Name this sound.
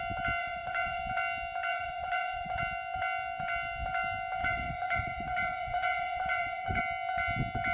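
level crossing alarm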